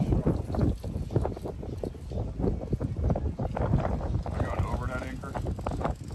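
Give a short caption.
Wind buffeting the microphone in uneven gusts, with indistinct voices in the background.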